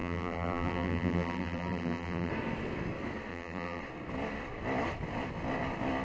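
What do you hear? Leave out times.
Dirt bike engine running under a rider on a trail, repeatedly revving up and easing off, with a few sharp knocks along the way.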